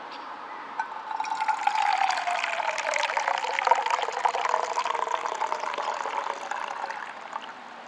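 A hot drink poured from a vacuum flask into a mug: a steady splashing stream that starts about a second in and tails off near the end.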